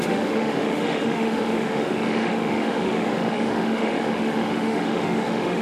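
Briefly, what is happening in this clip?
Steady mechanical hum of the workshop, like a fan or air conditioner.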